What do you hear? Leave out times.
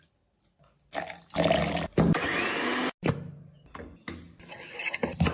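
A run of short kitchen food-prep sounds as mango is worked in bowls: knocks, scraping and stirring.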